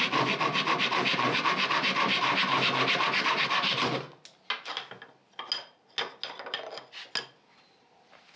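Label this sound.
hand saw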